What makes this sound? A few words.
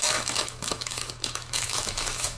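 plastic wrapper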